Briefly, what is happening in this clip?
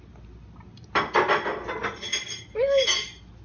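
Dishes and cutlery clinking and clattering in several short bursts.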